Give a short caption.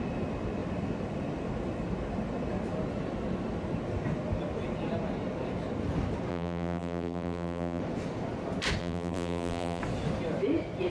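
Interior of an R160A subway car running in service: a steady rumble of wheels and running gear throughout.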